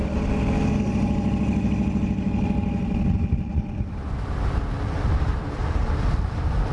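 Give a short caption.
Pickup truck driving.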